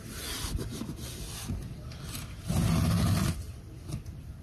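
Painter's tape being pulled off its roll with a zipper-like rasp and rubbed down by hand onto a vinyl seat. A louder rasping burst comes about three seconds in.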